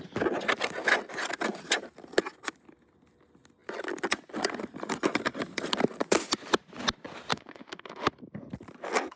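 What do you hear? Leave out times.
Handling noise from a plastic action figure being worked by hand.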